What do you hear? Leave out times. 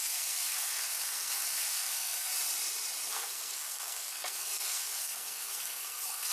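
Masala-coated fish fillets shallow-frying in hot oil in a frying pan, a steady sizzle.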